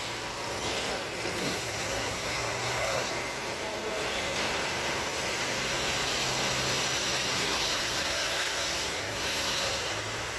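Steady mechanical rumble with a low hum and a hiss, swelling slightly around the middle.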